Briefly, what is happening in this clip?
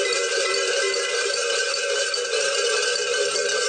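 Many cowbells worn by carnival masqueraders clanging together densely and without pause, a steady loud jangle of overlapping ringing tones.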